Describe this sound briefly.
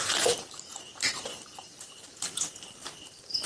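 Close-up sounds of a person eating fried pork leg by hand, gnawing the meat off the bone: chewing and mouth noises in irregular short bursts, with a few sharp clicks.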